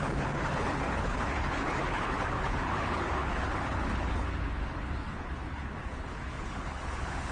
Another tunnel during soundwalk